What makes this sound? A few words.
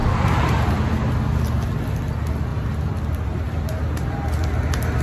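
campfire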